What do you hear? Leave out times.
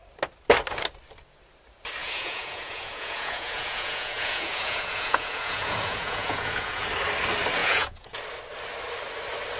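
A package wrapper crinkling as hands handle it, in long stretches broken by a few short pauses.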